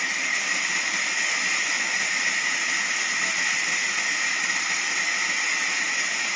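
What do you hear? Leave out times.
Large sawmill band saw running, its blade cutting through a big squared hardwood log with a steady, unbroken whining hiss.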